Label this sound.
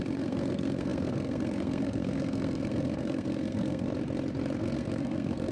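aircraft engine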